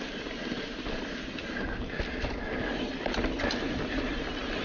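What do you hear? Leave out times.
Mountain bike riding down a dirt singletrack.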